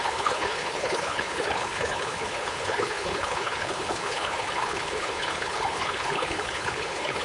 中路坑溪, 埔里鎮桃米里, Taiwan - Bird and Stream
Bird sounds, small Stream
Zoom H2n MS+XY